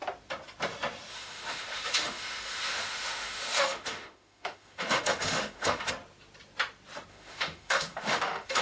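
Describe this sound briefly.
Aluminium loft ladder being struggled with by hand.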